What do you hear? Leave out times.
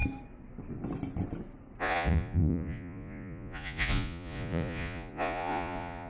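Ceramic plates and stainless cutlery knocking and clinking as they are set down and moved on a table: a string of separate clinks.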